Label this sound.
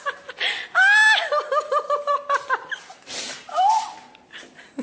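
laughter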